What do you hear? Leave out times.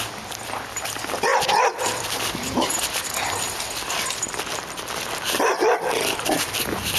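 Dog barking behind a fence.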